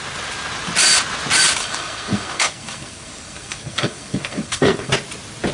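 Cabinet door and its concealed hinges being handled and fitted to the cabinet: two short rasps about a second in, then a run of light clicks and knocks as the door is lifted and hung.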